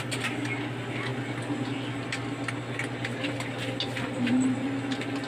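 Several cats eating dry kibble from bowls: scattered small crunches and clicks, with a steady low hum underneath.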